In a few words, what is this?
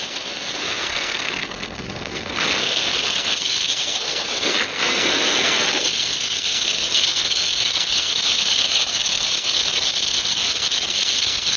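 wind noise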